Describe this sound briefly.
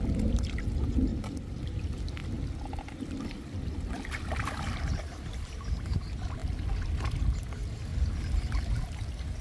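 Water sloshing and splashing as someone wades and handles a net-covered fish trap and a bamboo basket in shallow floodwater. Scattered short knocks and splashes stand out over a steady low wind rumble on the microphone.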